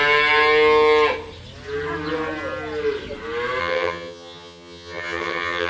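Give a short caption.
Holstein-Friesian cattle mooing: three long, drawn-out calls.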